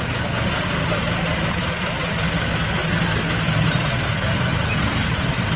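Toyota Dyna tipper truck's engine running steadily at low revs, a low even rumble from the truck stuck in soft dirt.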